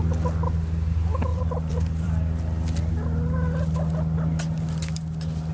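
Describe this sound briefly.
Hens clucking in short, scattered calls over a steady low hum.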